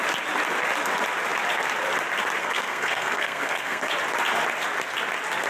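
Large crowd applauding: a dense, steady sound of many hands clapping at once.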